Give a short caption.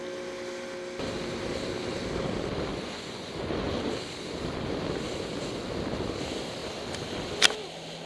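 Outboard motors of small powerboats running under way at speed, over wind on the microphone and the rush of the wake.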